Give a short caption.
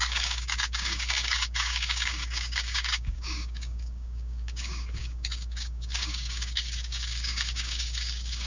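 Scraping and rasping of a reamer worked through the hinge-pin holes of plastic RC10T suspension arms, in on-and-off spells with a few light clicks, to free pins that bind in the arms. A low steady hum runs underneath.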